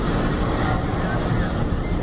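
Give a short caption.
Steady engine and road noise of a vehicle driving along, a constant low rumble with no sudden events.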